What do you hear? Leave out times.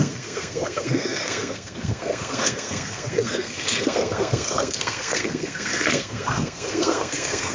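Sea water splashing and sloshing around a sit-on-top kayak, with irregular splashes from the paddle.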